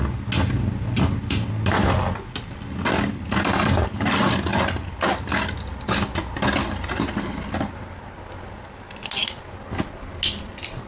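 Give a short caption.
Beyblade spinning tops and their plastic parts clicking and knocking in a clear plastic stadium.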